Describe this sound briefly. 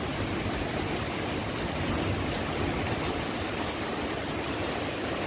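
Steady rain falling.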